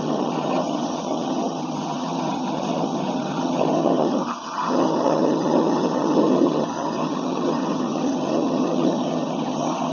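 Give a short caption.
Pressure washer jet spraying water onto a wheel rim and tire, a loud steady hiss that swells and eases as the wand moves.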